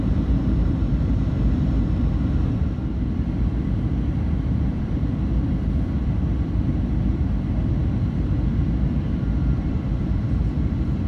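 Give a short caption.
Steady cabin noise of a Boeing 737-900 airliner in flight, heard from inside the cabin.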